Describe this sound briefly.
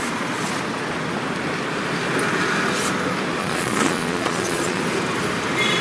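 Street traffic noise: a steady hum of passing cars.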